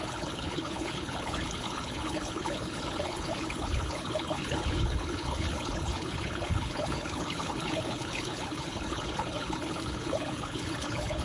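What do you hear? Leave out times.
Pond water trickling steadily, with small splashes from fancy goldfish crowding at the surface.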